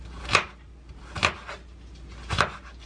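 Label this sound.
food preparation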